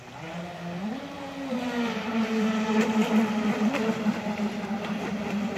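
Thundertiger Avanti brushless RC speedboat running fast across the water: a steady motor note that climbs in pitch about a second in and then holds, with a hiss of water under it.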